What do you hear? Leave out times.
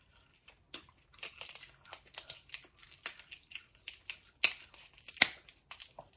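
King crab knuckle shell being cracked and picked apart by hand, close to the microphone: a run of small crackles, snaps and clicks, mixed with chewing.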